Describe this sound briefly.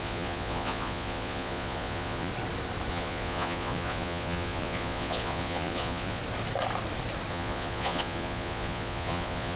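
Steady, high-pitched trilling of insects, one thin unbroken tone, with a scattering of faint short clicks and taps.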